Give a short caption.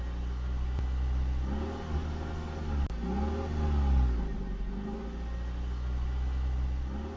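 Car engine idling with a low rumble, blipped several times so that its pitch rises and falls with each rev.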